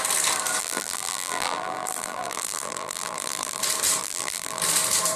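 Clear plastic bag crinkling continuously as a remote control wrapped in it is handled, with the cardboard packaging rustling.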